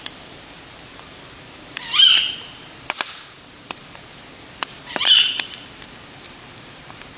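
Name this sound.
animal call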